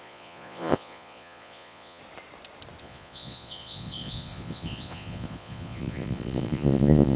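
A flying insect buzzing, growing louder over the last few seconds. Short high bird chirps come about halfway through.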